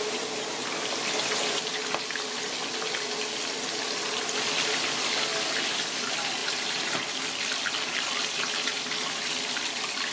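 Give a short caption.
Hot oil sizzling steadily in a wok as pieces of fish deep-fry, with a few light clicks of chopsticks and a metal skimmer against the pan. A steady hum runs underneath.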